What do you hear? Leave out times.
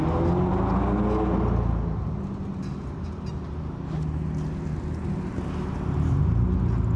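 Ferrari F40's twin-turbo V8 engine running hard, its pitch rising several times as it accelerates and holding steady between.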